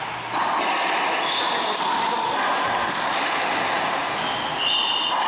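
Racquetball rally: sharp hits of the ball off racquets and walls, and brief high squeaks of court shoes on the hardwood floor. Under them runs a steady loud hiss.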